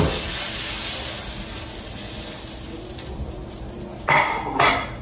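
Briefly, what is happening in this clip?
Food sizzling in a hot pan.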